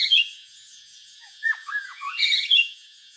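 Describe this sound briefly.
Songbird calls: sharp high chirps and short falling whistles come at irregular intervals.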